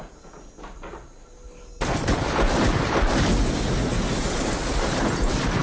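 A long burst of rapid, continuous gunfire, starting suddenly about one and a half seconds in and lasting about four seconds.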